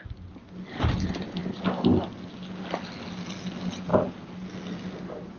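Cloth piping bag squeezed to pipe frosting onto cupcakes, making short wet squishing noises about once a second, over a steady low hum.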